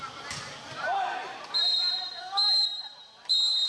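A referee's whistle blown three times, two short blasts and then a longer one, a steady shrill tone. Before it, in the first second or two, there are shouting voices and a dull ball thud.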